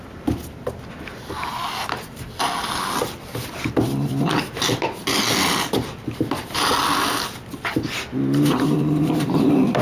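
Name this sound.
cat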